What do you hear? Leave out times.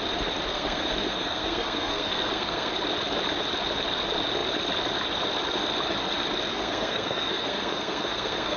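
A forest stream running steadily, a continuous rush and gurgle of water, with a faint steady high-pitched tone over it.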